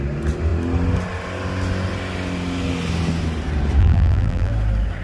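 A motor vehicle's engine passing close by, its pitch falling slowly. It grows louder to a peak about four seconds in, then drops off.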